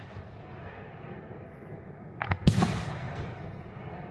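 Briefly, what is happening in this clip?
Aerial fireworks shells bursting.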